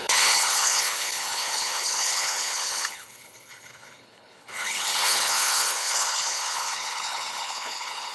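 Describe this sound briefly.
Band sawmill blade ripping lengthwise through a dry tree trunk, a steady sawing sound.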